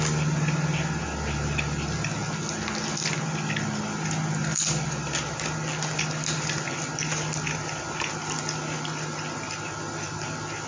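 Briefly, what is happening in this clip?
Close-miked mouth sounds of a person eating fajita nachos.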